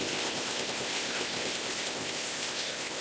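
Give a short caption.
Waterfall pouring into a rock pool: a steady, unchanging rush of falling water.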